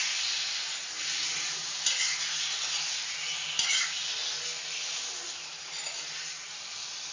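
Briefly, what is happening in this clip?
Marinated chicken sizzling in hot oil in a kadai, while a metal spatula scrapes and knocks against the pan as it is stirred.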